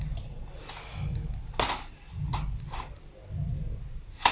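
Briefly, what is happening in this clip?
Sharp plastic clicks and handling noise as clear plastic blades are fitted to a ceiling fan.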